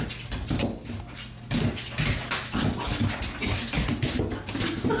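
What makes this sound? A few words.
dog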